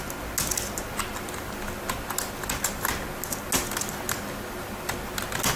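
Typing on a computer keyboard: irregular key clicks, a few sharper than the rest, over a faint steady background hum.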